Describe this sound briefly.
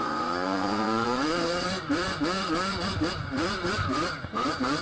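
Yamaha YZ dirt bike engine revving up as it pulls away.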